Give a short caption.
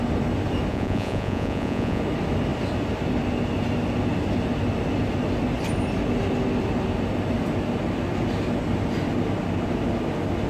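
Queensland Rail EMU electric train heard from inside the carriage while running along the line.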